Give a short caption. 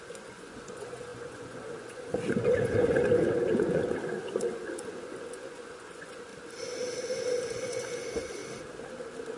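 Scuba diver's regulator breathing underwater.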